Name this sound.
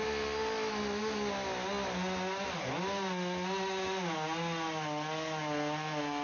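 chainsaw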